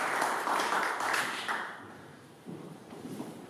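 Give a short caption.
Audience applauding a choir.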